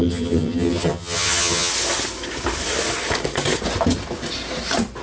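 Cardboard shipping box being handled: a brief squeak of cardboard rubbing at the start, a sharp knock about half a second in, a couple of seconds of scraping and rustling, then scattered knocks and taps.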